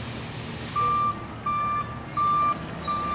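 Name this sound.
water truck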